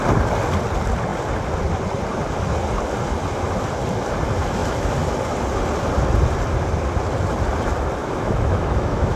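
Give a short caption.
Sea waves breaking against low rocks and washing over a rocky shore: a steady wash that swells now and then as a bigger wave breaks.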